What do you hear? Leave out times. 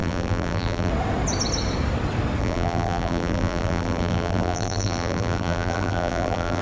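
Green bee-eater calls.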